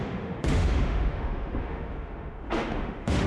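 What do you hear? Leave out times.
Daytime aerial fireworks shells bursting overhead with loud bangs. There are about six blasts at uneven intervals, each trailing off.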